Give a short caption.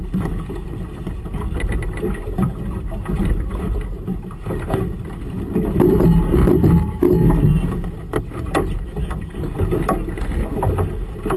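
Waves slapping against a small boat's hull, with wind on the microphone and irregular knocks.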